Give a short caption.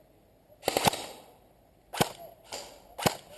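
Airsoft guns firing.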